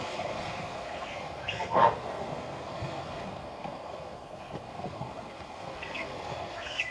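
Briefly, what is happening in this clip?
Water sloshing and splashing as elephants swim in a waterhole dam.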